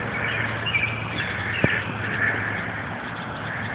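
Evening chorus of calling animals, swelling and fading about once a second, with a few higher chirps about a second in and a single sharp click just before the middle.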